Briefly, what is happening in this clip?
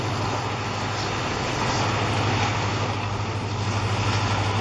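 Steady rumble of a passenger express train's coaches rolling along the track, with faint irregular clicks from the wheels.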